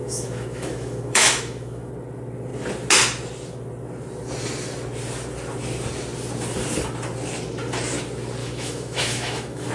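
Someone exercising on a tiled floor: two sharp knocks about a second and a half apart, then softer rustling as she moves and gets up, over a steady low hum.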